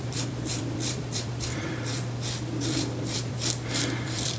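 Edwin Jagger DE89 double-edge safety razor scraping stubble on the neck in short, quick strokes, about four a second, faint.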